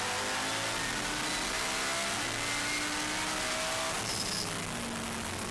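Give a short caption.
Audi R8 LMS race car's V10 engine, very loud inside the cockpit at racing pace.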